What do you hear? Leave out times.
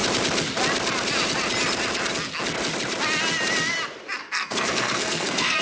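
Tommy gun firing in long, rapid bursts, with a voice yelling over the gunfire.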